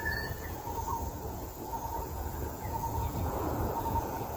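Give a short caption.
Outdoor ambience: a steady low rumble.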